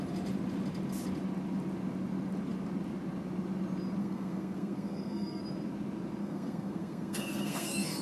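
City bus engine running steadily with road and cabin noise, heard from inside the bus as it moves slowly along the busway station platform. A hiss comes in near the end.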